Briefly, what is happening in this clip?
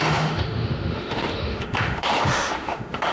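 Handling noise.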